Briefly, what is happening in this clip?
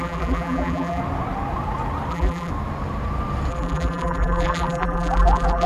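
Emergency vehicle siren wailing, slowly rising and falling in pitch.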